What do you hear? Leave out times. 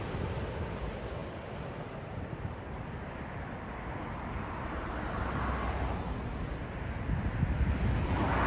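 Jet engines of a Boeing 787 airliner fading away after it passes low overhead on final approach, giving way to gusty wind buffeting the microphone.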